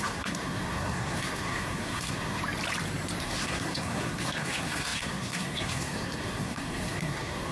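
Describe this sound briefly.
Hands washing a slab of raw pork in a metal basin of water.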